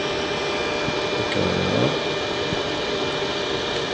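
Starway Servobeam 2R moving-head light running: a steady fan whir with a thin, steady high whine over it.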